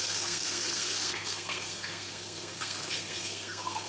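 Tap running into a sink while hands are washed under it: a steady water hiss that eases after about a second and a half, leaving lighter splashing and small knocks.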